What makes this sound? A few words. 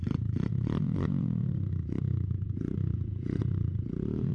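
motorcycle engine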